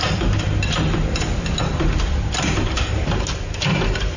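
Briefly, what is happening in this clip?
Hand-pumped hydraulic shop press pressing a scooter's steering stem into the lower fork bracket.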